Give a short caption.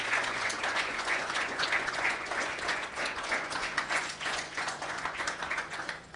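Audience applauding.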